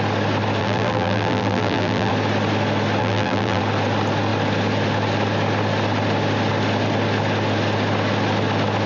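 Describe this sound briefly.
New Holland 36 pull-behind forage chopper running off an International Harvester 856 tractor, chopping alfalfa and blowing it into the wagon, with a loud, steady deep hum under the machine noise.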